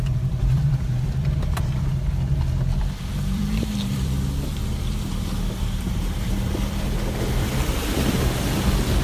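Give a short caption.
Jeep Wrangler engines running low and steady as the vehicles crawl over rock, with a few light knocks.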